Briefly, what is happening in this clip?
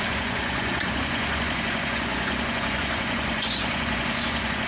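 Ditch Witch 350L trencher's engine running steadily with a low, even throb.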